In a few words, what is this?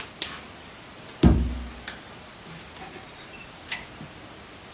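clay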